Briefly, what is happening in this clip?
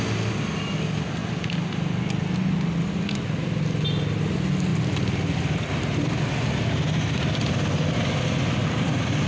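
Small motorcycle and scooter engines running and passing in light street traffic, as a steady low hum.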